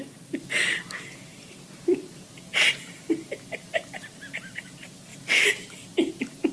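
Portuguese Water Dog huffing air three times as she bares her teeth in a grin, with small mouth clicks and smacks in between.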